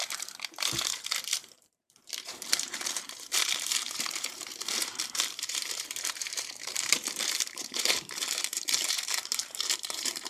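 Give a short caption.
Small clear plastic parts bag crinkling and crackling as fingers squeeze and twist it to work a building-brick piece out.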